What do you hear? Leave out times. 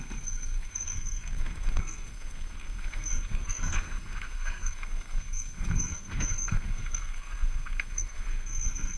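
Mountain bike descending a bumpy dirt trail at speed: tyres rumbling over the ground, the frame and components rattling with frequent knocks, and a steady low rumble on the microphone.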